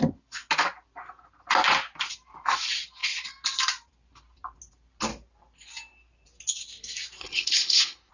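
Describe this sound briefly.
Kitchen items being handled and set down on a countertop: a ceramic plate, a knife and a plastic tub of ingredients, a string of separate clatters, clinks and rustles with short silences between them.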